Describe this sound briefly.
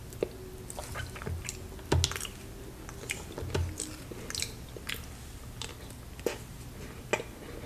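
Close-miked ASMR eating sounds of chocolate tiramisu cake: chewing and scattered mouth clicks.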